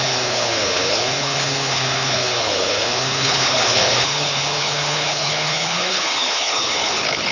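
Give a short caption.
Stihl chainsaw mounted in an Alaskan chainsaw mill, ripping lengthwise through a cherry log at full throttle to cut a board. The engine note holds steady under load and dips in pitch briefly several times as the cut bogs it, each time recovering.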